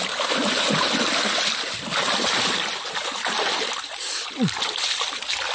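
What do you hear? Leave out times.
Hands splashing and churning through shallow muddy water while digging into the mud: an irregular run of splashes throughout.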